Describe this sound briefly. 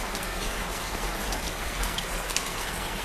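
Steady heavy rain: an even hiss of falling rain, with scattered single drops ticking throughout.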